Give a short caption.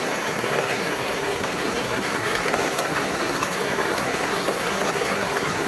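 Broth boiling in a wok of green mussels, a steady bubbling and hissing.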